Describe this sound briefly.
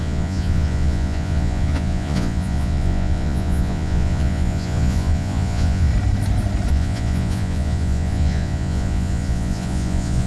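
Vehicle engine and road noise heard from inside a car driving along an unpaved dirt road: a steady low rumble.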